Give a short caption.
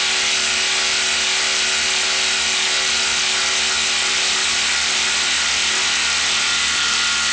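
Milwaukee Fuel cordless impact driver on its speed 3 setting, hammering continuously under heavy load as it drives a 10-inch lag screw into a wood stump. The sound stays at an even level without a break.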